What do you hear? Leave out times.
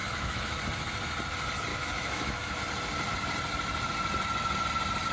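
Truck engine running on the road.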